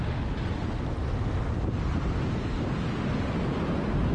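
Shallow ocean surf washing in and foaming over the sand, with wind rumbling on the microphone.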